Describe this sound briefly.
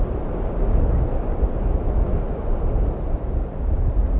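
Heavy rain pouring down steadily, with a deep, gusting rumble underneath.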